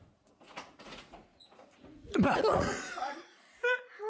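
Soft clicks and knocks of a door being handled for about two seconds, then a loud burst of laughter.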